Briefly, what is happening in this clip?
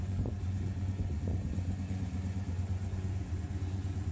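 A 454 big-block V8 in a 1972 El Camino SS idling steadily.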